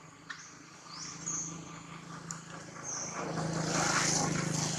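A passing motor vehicle: a steady engine hum that builds from about a second in, is loudest around four seconds, then begins to fade. A few short, high, rising chirps sound over it in the first half.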